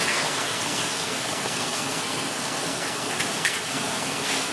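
Steady sizzling hiss of skewered eel grilling over a charcoal grill, with a few faint clinks of metal skewers.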